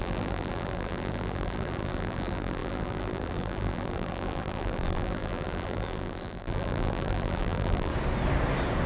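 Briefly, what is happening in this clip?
KiHa 20 diesel railcars' DMH17-series diesel engines idling with a steady hum.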